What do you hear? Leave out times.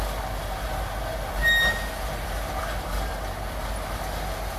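Antique crawler power shovel moving itself on its tracks, its engine running with a steady low rumble.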